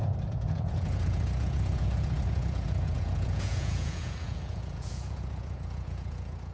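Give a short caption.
Engine sound.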